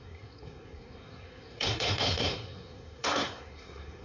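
A perforated steel ladle knocked four times in quick succession against the rim of an aluminium kadai, then one more clank about a second later.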